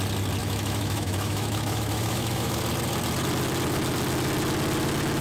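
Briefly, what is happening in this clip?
A Fox-body Ford Mustang drag car's engine runs at the line, holding a steady rumble with a couple of brief blips.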